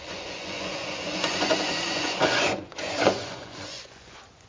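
Power drill running under load, its bit cutting through a metal bumper to enlarge a pilot hole to full size. It dips briefly near three seconds in and stops about four seconds in.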